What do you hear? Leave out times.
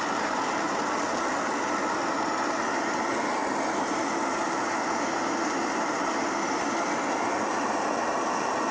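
Countertop blender running steadily at full speed, puréeing raw cashews with water and seasonings into a smooth liquid.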